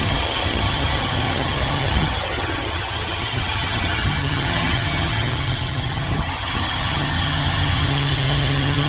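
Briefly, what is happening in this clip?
Tormach 770 CNC mill running, its spindle and a flat end mill cutting a pocket in a metal block: a steady machine hum whose pitch steps up and down a few times as the cut moves.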